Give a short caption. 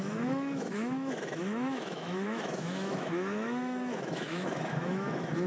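Two-stroke mountain snowmobile ploughing through deep powder.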